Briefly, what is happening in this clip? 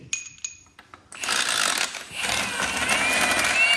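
Pneumatic impact wrench running in bursts, taking fasteners off a Detroit Diesel 6-71.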